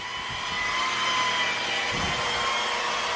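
Electric rotary polisher running on car paint with cutting compound, its motor giving a steady whine.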